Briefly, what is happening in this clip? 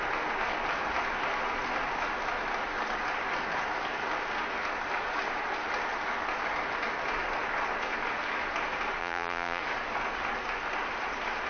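Audience applauding steadily in a concert hall.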